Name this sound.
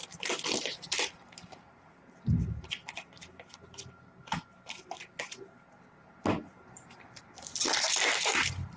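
card pack wrapper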